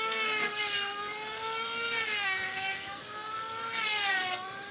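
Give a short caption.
Corded electric hand planer running and cutting across a rough-sawn wooden board.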